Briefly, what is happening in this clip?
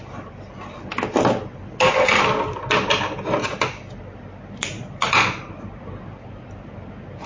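Handling noise from hands working yarn, thin wire and scissors: scattered rustles and knocks.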